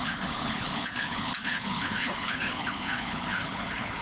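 Rice being stir-fried in a large steel wok over a steady, loud gas burner, with the metal spatula scraping the wok in quick repeated strokes and an occasional clack.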